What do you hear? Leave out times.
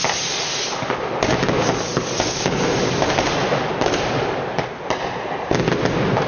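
Dense New Year's Eve barrage of many fireworks and firecrackers going off all around.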